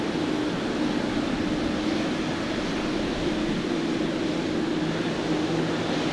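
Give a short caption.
Jet engines at takeoff thrust.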